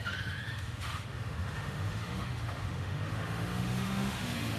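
Small motorbike engines running, one revving up about four seconds in and easing back down near the end.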